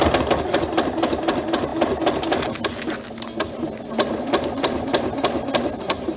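Janome Memory Craft 9450 sewing machine stitching through a quilt with its walking foot: a fast, even run of needle strokes.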